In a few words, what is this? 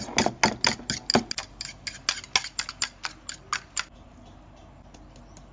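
fork whisking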